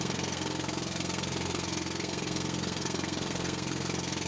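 Small fishing boat's engine running steadily while under way, with an even, unchanging beat.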